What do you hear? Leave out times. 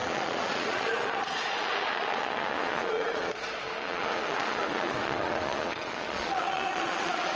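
Ice hockey arena ambience during play: a steady wash of spectators' voices and shouts, with skates on the ice and a few knocks of puck or sticks against the boards.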